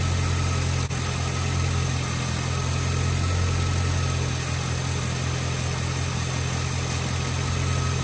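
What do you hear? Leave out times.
The freshly installed 5.3-litre V8 of a 2006 Chevrolet Silverado idling steadily, kept running so the transmission fluid level can be checked and topped up.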